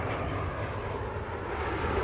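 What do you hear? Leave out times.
A pair of Eurofighter Typhoon jets, each with two EJ200 turbofans, flying past: a rushing jet noise that grows steadily louder as they approach.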